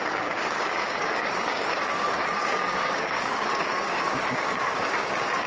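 A crowd applauding, a dense, steady clapping at even level.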